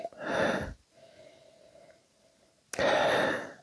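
A man breathing through his nose while nosing a glass of whisky: two audible breaths, a softer one about half a second in and a louder one about three seconds in.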